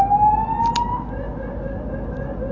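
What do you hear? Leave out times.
Siren wailing in the background, its pitch slowly rising and falling.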